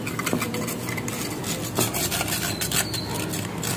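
Steel spoon scraping and rubbing against a metal mesh sieve, sifting powder through it in a run of short rasping strokes. A few sharp clicks stand out, the first at the very start and another about two seconds in.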